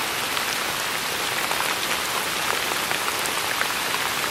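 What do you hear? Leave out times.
Steady rain: an even hiss with faint scattered drop ticks.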